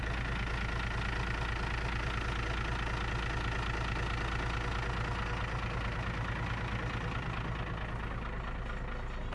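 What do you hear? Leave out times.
A couple of clicks.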